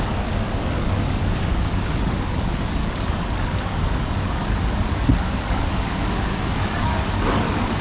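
Steady outdoor street ambience: an even wash of noise with a low rumble underneath, and one short sharp click about five seconds in.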